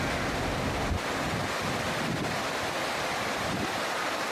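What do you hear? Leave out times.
Steady rushing noise of water in a canal lock.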